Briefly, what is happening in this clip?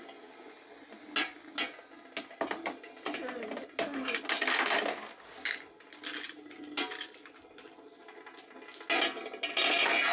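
Two Beyblade spinning tops whirring on a large metal tray, a steady metallic grinding drone broken by repeated sharp clinks as the tops knock into each other and the tray.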